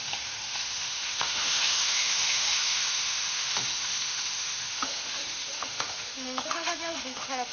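Masala-marinated fish pieces sizzling loudly in hot mustard oil in a kadai as they go in to fry, with a few sharp metal clicks of the spatula against the pan.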